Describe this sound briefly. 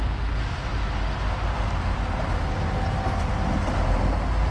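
Heavy diesel machinery running with a steady, deep engine rumble.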